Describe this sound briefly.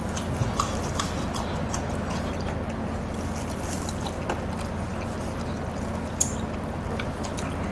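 Close-miked eating: chewing and mouth sounds as two people eat noodles and chicken, with scattered sharp clicks of chopsticks against bowls and trays.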